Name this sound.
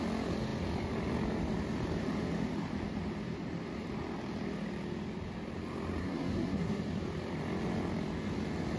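race car engine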